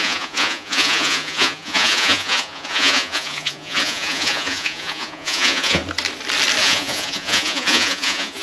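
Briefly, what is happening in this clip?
Plastic trash bags and snack packaging crinkling and rustling as they are rummaged through and handled, with dense, irregular crackles throughout.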